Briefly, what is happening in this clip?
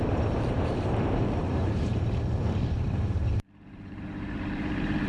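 Boat engine running under way, a steady low hum mixed with wind and water rushing past.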